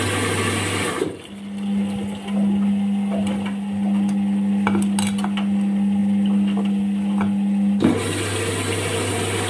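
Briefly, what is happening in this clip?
Indesit IWUC 40851 front-loading washing machine taking in water.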